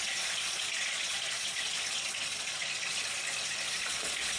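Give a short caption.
Hot oil sizzling steadily as coated nendran bananas deep-fry in a pan, with a few light knocks of a steel slotted spoon against the pan as they are turned.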